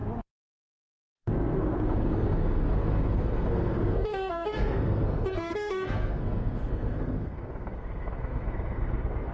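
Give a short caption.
Firefighting helicopter's engine and rotor running steadily overhead.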